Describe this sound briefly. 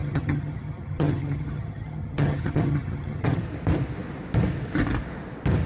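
Aerial firework shells bursting in a dense barrage.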